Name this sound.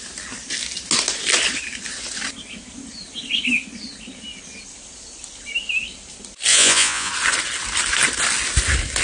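leaves tearing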